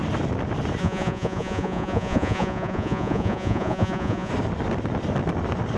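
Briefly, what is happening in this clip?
Wind rushing over the microphone at the open window of a moving passenger train, over the train's steady running rumble on the track.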